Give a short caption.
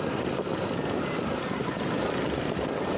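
Motorcycle engine running steadily, with a rapid rough flutter, while riding along a bumpy dirt track.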